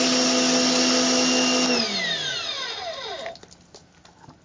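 PowerSmart PS22 electric pressure washer running under load with its fan-tip spray hissing. About two seconds in the trigger is let go and the motor winds down with a falling whine, the sound dying away over a second or so.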